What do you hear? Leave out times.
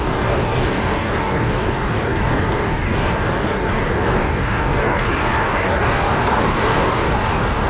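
Steady wind rushing over a GoPro action camera's microphone while cycling, mixed with road traffic noise from passing cars.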